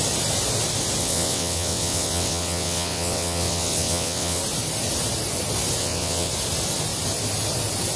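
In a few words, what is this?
spray gun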